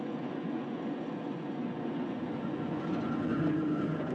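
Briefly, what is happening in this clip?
Steel wheels of a tram running along rails: a steady rumble with frequent clicks over the rail joints.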